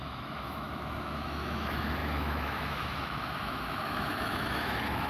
Soundscapes > Urban
cars driving past in rain